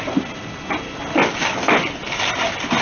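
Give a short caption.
A few short taps and soft rustles of hands pressing and rolling play-dough on a cloth-covered table.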